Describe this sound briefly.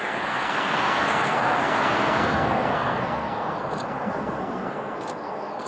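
Four-engined Airbus A340 airliner's CFM56 turbofans on landing.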